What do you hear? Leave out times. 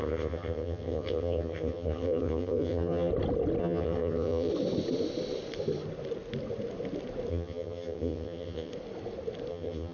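Scuba breathing recorded underwater by a camera in its housing: a steady, muffled water rush with three louder gurgling surges of regulator exhaust bubbles.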